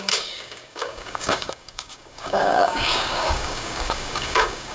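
Handling noise: a few sharp clicks and knocks, the loudest about one and a half seconds in and another near the end, with soft rustling between them as the toy blaster and camera are moved.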